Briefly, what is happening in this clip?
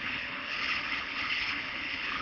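KTM 990 Adventure motorcycle riding a gravel dirt road: a steady rush of wind and road noise, with the V-twin engine running underneath.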